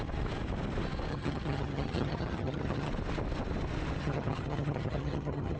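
Steady rumbling wind buffeting on the microphone from a moving vehicle, with the vehicle's running and road noise underneath.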